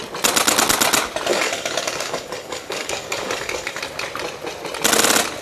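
Paintball marker firing two rapid bursts of shots, one about half a second in and another near the end, with fainter scattered pops between.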